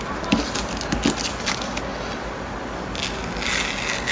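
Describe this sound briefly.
Masking tape being peeled off the edges of drawing paper: a faint ripping hiss in several long pulls, with short pauses between them.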